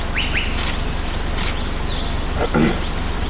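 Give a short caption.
Forest ambience: a steady high insect drone with scattered short animal calls.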